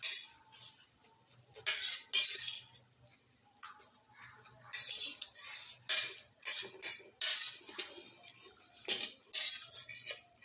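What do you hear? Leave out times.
Metal forks scraping and clinking against plates as the last noodles are eaten, in irregular clusters of short scrapes and taps, over a faint steady low hum.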